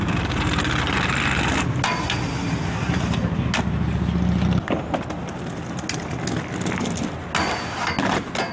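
Inline skates rolling on concrete, with a series of sharp clacks and knocks of wheels and frames hitting the ground, several close together near the end. A vehicle engine hums steadily underneath and stops about four and a half seconds in.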